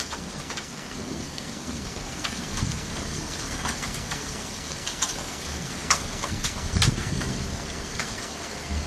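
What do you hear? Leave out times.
Steady rain falling.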